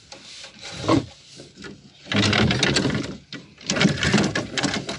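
Spinning fishing reel being cranked: a rapid clattering whir, starting about two seconds in, pausing briefly, then going on again to the end.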